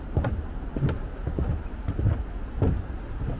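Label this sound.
footsteps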